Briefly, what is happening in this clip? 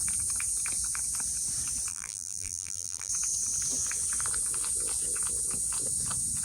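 A cat licking a Churu lickable treat from a bowl.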